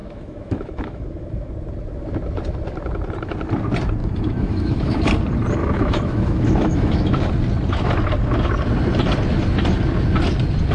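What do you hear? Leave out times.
Alpine coaster sled on its rail track.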